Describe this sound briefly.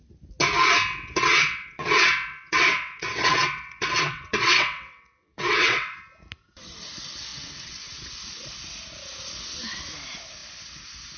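Crackling ticks from a wood fire under an iron griddle.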